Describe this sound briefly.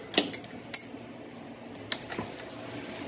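Metal hand tools clinking against each other and against the engine: a ratchet and socket being handled, with about eight sharp, scattered clinks.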